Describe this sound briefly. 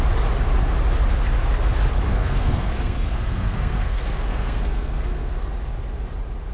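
Passing cargo ship on a canal.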